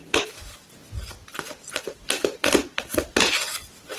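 A deck of tarot cards shuffled by hand: a run of soft flicks and snaps, sparse at first and busiest from about two seconds in.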